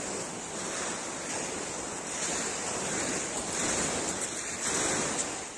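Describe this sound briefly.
Sea waves breaking and washing up a pebble beach.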